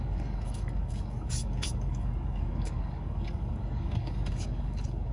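Steady low rumble of a car heard from inside the cabin, typical of an idling engine, with a few short clicks about one and a half seconds in.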